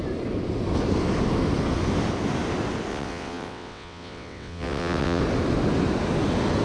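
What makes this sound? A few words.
ocean surf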